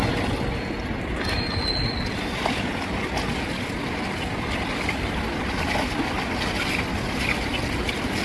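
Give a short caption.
Water splashing from a swimmer doing breaststroke in a pool, under a steady rushing noise with low rumble on the microphone.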